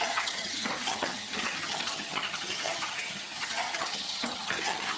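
Hot Wheels Volcano Blast playset running: die-cast toy cars rattle and clatter down the plastic track in a steady run of small clicks.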